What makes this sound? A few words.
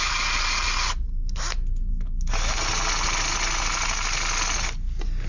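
drill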